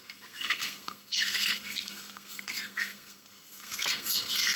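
Pages of a thin paperback book being leafed through: a series of faint, crisp paper rustles.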